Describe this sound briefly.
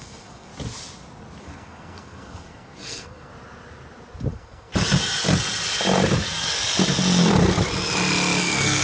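Cordless reciprocating saw cutting through wooden house siding in two runs.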